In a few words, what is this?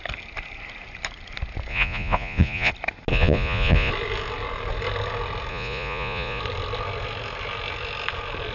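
underwater noise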